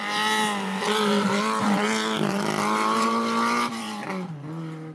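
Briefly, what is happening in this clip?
Race car engines revving hard, their pitch climbing and falling again and again through gear changes and lifts off the throttle, with tyres squealing and skidding.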